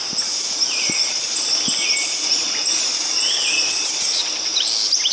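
Amazon rainforest ambience: a steady high insect drone with pulsing insect calls above it, and several bird calls, ending in a quick run of notes near the end.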